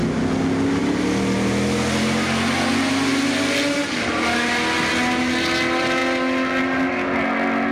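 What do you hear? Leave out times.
Historic racing car engines at high revs on the circuit, the pitch climbing in steps through gear changes.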